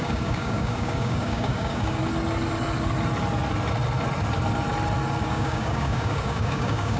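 Owens Corning ProCat insulation blowing machine running steadily with a low hum, churning and blowing fiberglass loose-fill insulation.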